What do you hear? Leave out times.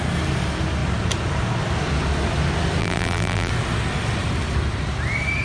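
Street traffic noise: a steady low rumble of passing motor vehicles, with a couple of faint clicks.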